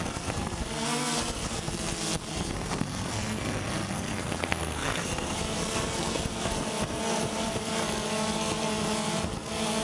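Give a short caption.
DJI Phantom 2 quadcopter's four electric motors and propellers buzzing loud and close, heard from the camera mounted on the drone.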